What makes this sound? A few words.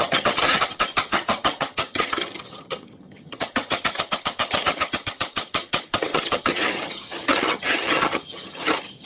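broken glass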